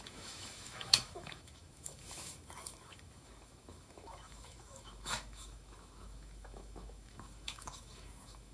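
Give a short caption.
A Maltese dog crunching and chewing a dog chew.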